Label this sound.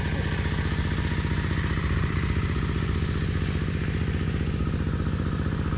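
engine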